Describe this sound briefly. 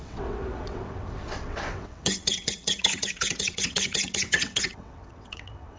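A metal fork beating egg and cream in a ceramic bowl: long runs of fast, rhythmic clinking of the fork against the bowl. Later come shorter bouts of clinking and scraping as grated mozzarella is stirred into the mixture.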